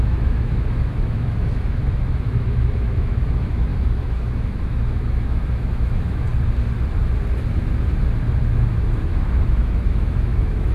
Baoting Art and Culture Center - Small Square
Traffic Sound, Dialogue among the elderly, Binaural recordings, Zoom H4n+ Soundman OKM II ( SoundMap2014016 -11)
16 January 2014, 15:04